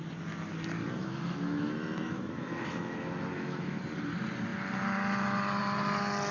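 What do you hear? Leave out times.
Several vintage open-wheel race cars running hard on the circuit at once, their engine pitches rising and falling as they change speed.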